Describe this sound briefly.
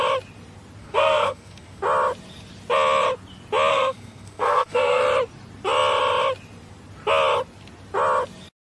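Small birds chirping in short, scattered high notes.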